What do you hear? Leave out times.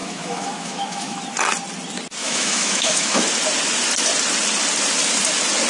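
Steady light rain.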